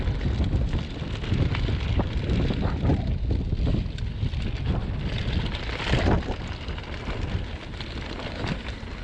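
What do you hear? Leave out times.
Wind buffeting the camera's microphone on a mountain-bike descent, mixed with tyres rolling over loose dirt and the bike's clicks and rattles over bumps.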